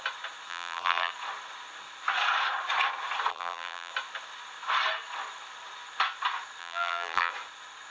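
The DCC sound decoder of a Fleischmann P 10 model steam locomotive plays its standing operating sound: steam hissing in repeated bursts every second or two, with a few short clanks, over a steady background hiss.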